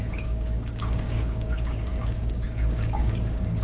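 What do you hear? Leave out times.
Bernese mountain dog licking another dog's fur and face: a stream of small, wet smacking and lapping clicks, over a steady low hum.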